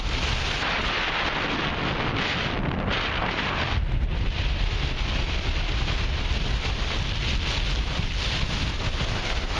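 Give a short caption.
Wind rushing over a glider-mounted camera's microphone in hang-glider flight: a loud, steady rush.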